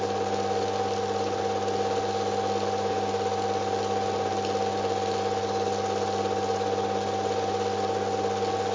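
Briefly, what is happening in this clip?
Film projector running: a steady motor hum and mechanical whir that stays the same throughout.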